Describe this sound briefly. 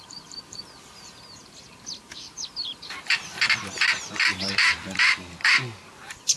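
Northern black korhaan calling.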